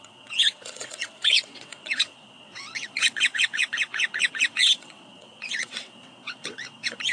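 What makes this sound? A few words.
budgerigar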